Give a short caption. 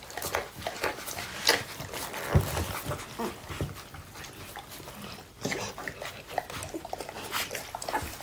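Newborn puppies squealing and whimpering while they nurse.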